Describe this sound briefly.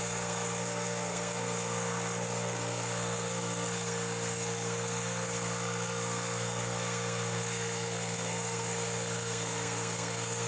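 Delta bench grinder running at full speed with a steady motor hum, a carbon-fouled engine valve held against its wire wheel so the bristles scrub the deposits off with a constant high hiss.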